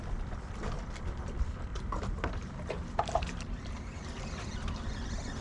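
A steady low rumble of wind on the microphone and water moving around a small fishing skiff, with scattered light knocks and clicks from gear in the boat.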